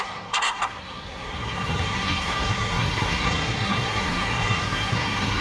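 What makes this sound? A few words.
train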